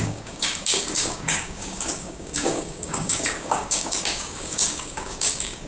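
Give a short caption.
Several children chewing popcorn and sauce-dipped French fries.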